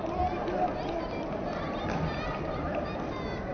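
Indistinct voices: several people talking at once in a large sports hall.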